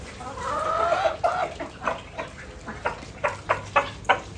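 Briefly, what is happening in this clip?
A black chicken pecking grain off a marble floor.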